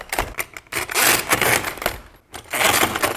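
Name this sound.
battery module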